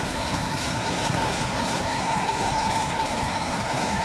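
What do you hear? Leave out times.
BR Class 26 diesel locomotive with its Sulzer engine, hauling coaches along a station platform.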